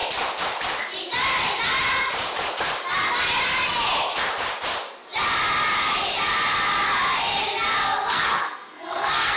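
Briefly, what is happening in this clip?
A classroom of children shouting a clapping chant together in unison, loud and continuous.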